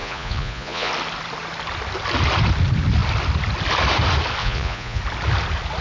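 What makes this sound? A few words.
waves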